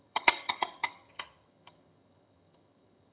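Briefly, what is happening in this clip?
A wooden spoon knocking and scraping against a stainless-steel sauté pan as raw chicken pieces and chopped onion are stirred.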